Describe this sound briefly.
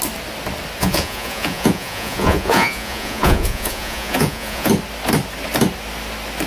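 Chevrolet Impala door lock being tested with a key: repeated irregular clicks and clunks as the newly fitted lock cylinder is turned and the door latch and outside handle are worked.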